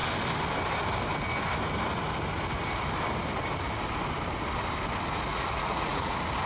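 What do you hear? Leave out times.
Airbus A319-100 airliner's twin jet engines at takeoff power during the takeoff roll, a loud, steady jet noise that holds as the aircraft accelerates away down the runway.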